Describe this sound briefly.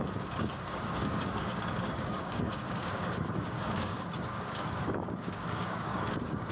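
TVS King Deluxe three-wheeler's engine running steadily while under way, heard from inside the cab along with road noise.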